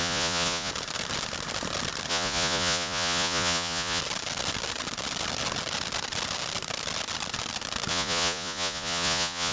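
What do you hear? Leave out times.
A 200 g ground fountain firework burning, with a steady hiss of spraying sparks.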